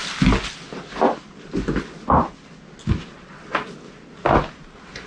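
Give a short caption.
Slow, uneven footsteps on the rocky, leaf-strewn floor of a cave.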